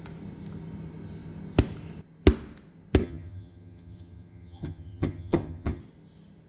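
A round metal springform cake pan full of cheesecake batter being knocked down on the counter seven times to knock out air bubbles: three single knocks about two-thirds of a second apart, the second the loudest, then four quicker ones.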